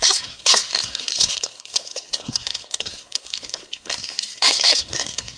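Airsoft rifle firing a quick irregular string of shots, then another short string about four and a half seconds in. Between the strings there are lighter scattered clicks and rustling.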